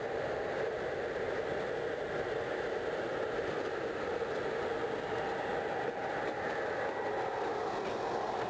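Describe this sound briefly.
CFR class 41 (060-EA) electric locomotive running past with a steady hum.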